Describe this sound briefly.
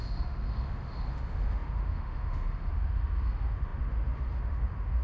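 Low, uneven rumble of wind buffeting the microphone.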